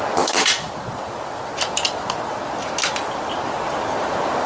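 Falcon Prairie .177 pre-charged pneumatic air rifle firing one shot, a sharp report about half a second in. It is followed by a few lighter clicks around two seconds in and one more near three seconds, the bolt being cycled to index the next pellet from the magazine.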